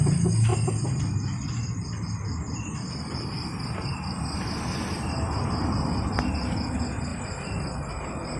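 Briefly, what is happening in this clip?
Crickets chirping in a steady, fast pulsing trill.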